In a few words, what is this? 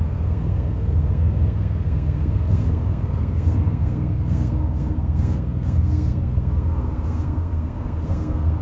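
pyrophone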